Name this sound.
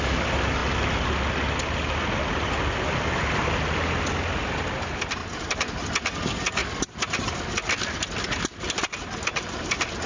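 stationary engine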